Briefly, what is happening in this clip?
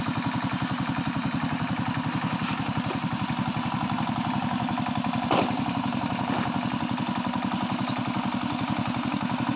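A small engine running steadily with a fast, even pulse.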